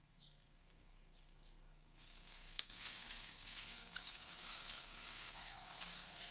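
A hand in a thin plastic glove massaging raw chicken pieces in a wet marinade: steady crinkling of the plastic and wet squishing that starts suddenly about two seconds in, with a sharp click just after. Before that it is quiet.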